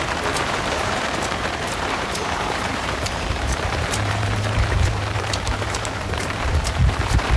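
Rain falling on wet paving and foliage: a steady hiss with many separate drop ticks. A low hum runs for a couple of seconds midway, and a few low bumps come near the end.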